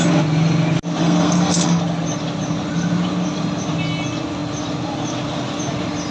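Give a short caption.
Forge air blower running steadily with a constant hum, feeding a charcoal fire as a blade heats in the coals. A few light metal clinks can be heard over it.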